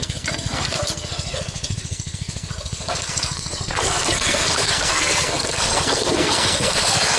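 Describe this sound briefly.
Shallow muddy pond water splashing and sloshing in irregular bursts as someone wades through it, with trickling water.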